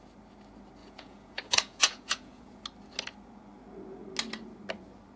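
Plastic battery cover on the underside of an AJAZZ 308i Bluetooth keyboard being opened by hand: a quick cluster of sharp clicks about two seconds in, a few single clicks after, then a light rub and more clicks as the cover comes off.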